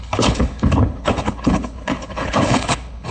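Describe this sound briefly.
Cut-out square of drywall being pried loose and pulled out of the wall by hand: a quick run of clicks, cracks and scrapes as the gypsum piece breaks free.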